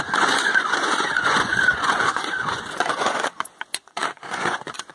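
Altai Hok skis scraping and crunching over icy, crusted snow, a continuous gritty hiss with a few short squeaks. About three and a half seconds in it breaks off into scattered crunches and snaps.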